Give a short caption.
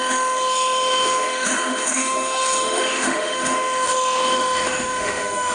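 Electric hand mixer running steadily at one speed, its motor whining at a constant pitch as the beaters whip egg whites in a glass bowl, with occasional light clicks.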